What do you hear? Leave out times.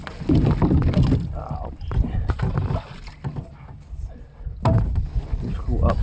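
A long dinghy sweep (oar) used as a punting pole, pushed against the bottom of a shallow channel: uneven sloshing of water around the pole and hull.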